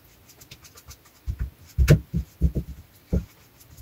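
A paintbrush working epoxy resin onto a 3D-printed plastic hull mould: a quick run of soft, low knocks as the brush dabs and the mould bumps on the table, the sharpest about two seconds in, with faint light ticks of the bristles between.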